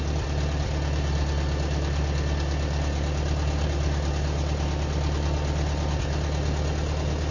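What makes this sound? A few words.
tractor engine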